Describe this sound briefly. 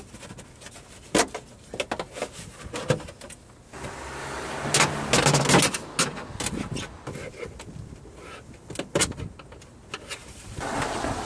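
Irregular clicks and knocks of hand tools and plastic trim parts being handled around a hybrid battery pack in a car's cargo area.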